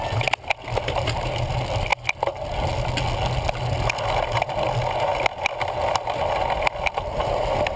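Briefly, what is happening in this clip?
Steady rumble and rush of wind and vibration picked up by a GoPro Hero 1 mounted on a cyclocross bike being ridden over bumpy grass.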